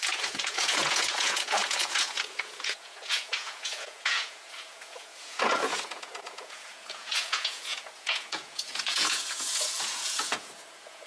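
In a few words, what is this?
plastic packaging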